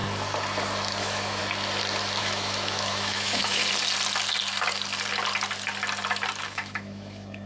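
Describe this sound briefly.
Starch-coated chicken pieces deep-frying in hot oil at about 180°C.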